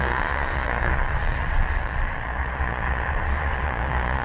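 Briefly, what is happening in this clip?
Wind buffeting the camera microphone: a steady low rumble under a broad hiss.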